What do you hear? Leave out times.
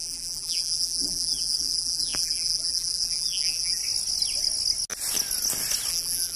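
Steady high, shrill insect chorus with a fine pulsing texture. A few faint chirps and two sharp clicks come early.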